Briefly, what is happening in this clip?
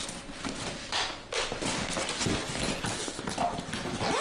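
Irregular rustling and shuffling of cloth being handled, with light knocks and clicks, as clothes are sorted and packed.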